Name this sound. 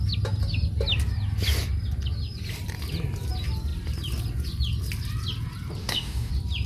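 bird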